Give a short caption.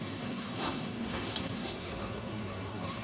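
Cooking and handling of shrimp: a metal spatula and wire strainer clinking and scraping against a wok and steel bowls.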